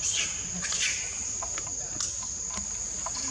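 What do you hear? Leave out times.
Steady high-pitched drone of insects, with a few short clicks and rustles scattered through it.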